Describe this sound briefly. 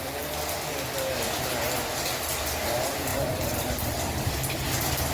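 Steady rain falling on a paved street.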